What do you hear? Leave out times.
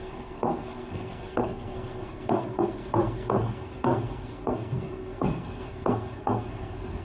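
A pen writing on an interactive whiteboard.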